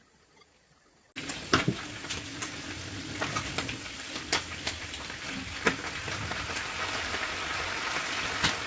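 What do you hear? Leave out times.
Chicken livers and sliced onions sizzling hard in a hot frying pan, a loud hiss with many sharp pops and crackles.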